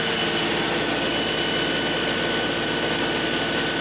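Compact diesel tractor engine running steadily at raised throttle, with a steady high whine, while it powers a skid steer hydraulic auger on its low-flow hydraulics, turning slowly as it bores into very hard soil.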